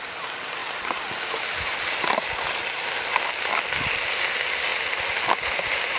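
Shredded spinach being tipped into a hot pot of sautéed onions, sizzling with a steady hiss that builds about a second in, with scattered crackles.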